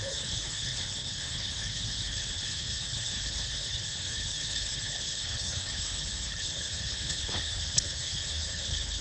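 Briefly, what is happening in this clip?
Steady high-pitched insect chorus, droning without a break, with a few sharp clicks.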